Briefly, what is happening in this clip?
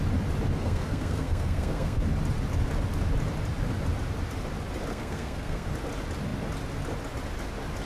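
Steady rain falling.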